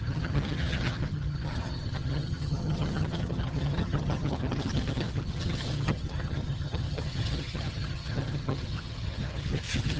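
Wind buffeting the microphone of a mountain bike descending at speed, a steady low rumble, with tyres crunching over dry dirt and brushing through tussock grass and the bike rattling in short scattered clicks.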